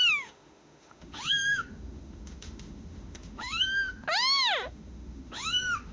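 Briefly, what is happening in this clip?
Kittens mewing: many short, high-pitched mews, each rising and falling in pitch, coming in quick runs with brief pauses between.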